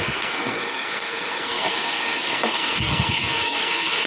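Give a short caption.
Steady hiss from a skillet cooking on a propane camp stove.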